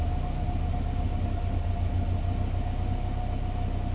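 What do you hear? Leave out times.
1979 Volvo 240 engine idling steadily with the hood open, running with an HHO electrolysis booster feeding its air intake. A low, even rumble of firing pulses, with a thin steady whine over it.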